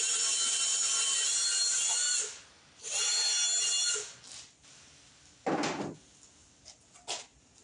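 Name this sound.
cordless drill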